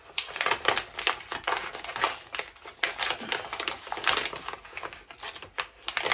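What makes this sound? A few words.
wrapping paper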